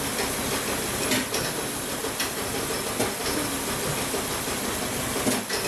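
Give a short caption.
Volvo 850 T5's turbocharged inline-five engine running steadily, heard from the open engine bay, with a steady rushing noise over the engine hum and a few faint clicks.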